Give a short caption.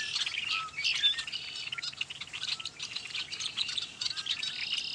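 A flock of red-winged blackbirds calling together.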